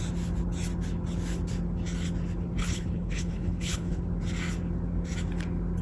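A black pen sketching quick short strokes on sketchbook paper, an irregular scratchy stroke every fraction of a second, stopping shortly before the end. A steady low hum runs beneath.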